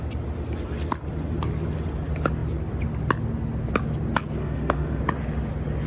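Pickleball paddles hitting a plastic ball in a rally: a quick run of sharp pops, about two a second, each with a short ring. Wind rumbles on the microphone underneath.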